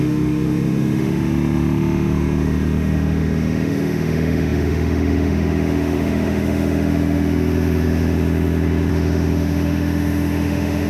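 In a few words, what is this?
lawn tractor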